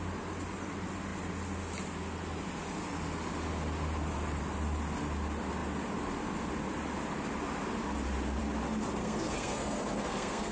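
Steady urban background at a railway station: a continuous low hum over road-traffic noise, swelling slightly about eight and a half seconds in.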